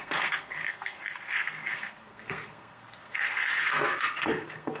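Hard plastic knocks, clicks and scraping as a toy RC car's chassis is handled, lifted and turned over on a tabletop.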